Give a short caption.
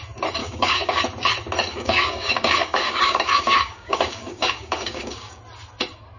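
Flat steel spatula stirring and scraping dry raw rice and fenugreek seeds around a black kadai, the grains rattling against the pan in quick strokes; it is dry-roasting in the pan's leftover heat with the burner off.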